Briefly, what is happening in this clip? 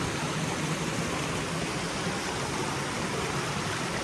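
Creek water rushing and splashing over rocks and small cascades, a steady even rush.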